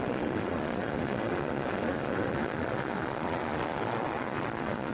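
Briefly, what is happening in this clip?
Locomotive-hauled passenger coaches rolling across a railway bridge: a steady rumble of wheels on rails.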